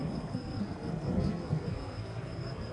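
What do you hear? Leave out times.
A cricket-like insect chirring steadily in a high, rapid pulse throughout.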